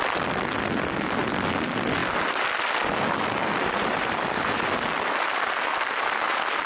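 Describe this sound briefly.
Rushing, crackling noise of a downhill ride: wind on the microphone and tyres over a rough, stony track, with deeper rumbles coming and going several times.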